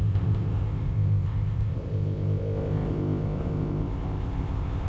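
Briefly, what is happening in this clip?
Big-block V8 of a 1971 Chevy pickup pulling the truck up the street, heard from inside the cab.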